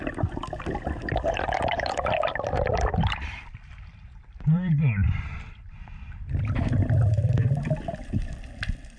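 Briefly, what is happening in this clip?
Muffled underwater water noise picked up by a diver's camera.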